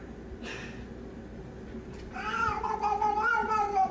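Domestic cat giving one long, drawn-out meow, starting a little past halfway, its pitch wavering and then dropping at the end.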